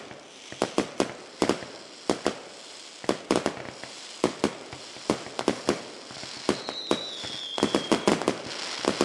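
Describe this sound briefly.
Fireworks going off in a dense, continuous barrage of pops and bangs.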